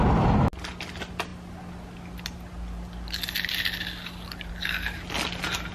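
Street traffic noise cuts off abruptly about half a second in, giving way to a quiet room with a low steady hum. Someone crunches on Cheetos, in two short bouts of crunching with scattered clicks between them.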